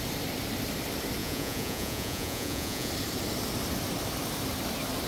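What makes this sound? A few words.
rushing water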